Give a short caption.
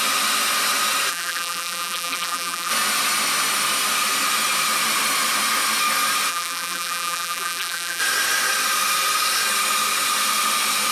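Bandsaw motor starting and running up.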